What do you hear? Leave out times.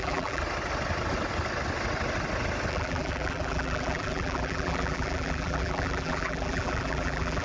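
Vehicle engine idling steadily, a loud even rumble with no change in speed.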